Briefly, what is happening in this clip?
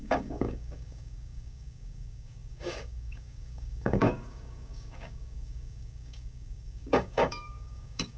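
Drinking glasses clinking and knocking on a bar counter, each strike sharp with a short ringing tone. The strikes come irregularly.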